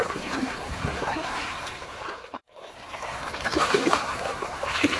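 Shallow ditch water sloshing and trickling as people wade and stir it, with scattered small splashes. The sound cuts out completely for a moment a little past the middle.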